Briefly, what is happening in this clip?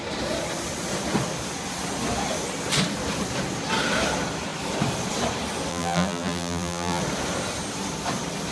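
Pouch packing line running: a steady clatter of conveyors and packing machinery, broken by irregular mechanical clacks and a few short bursts of compressed-air hiss from the pneumatic pick-and-place and case-packing equipment.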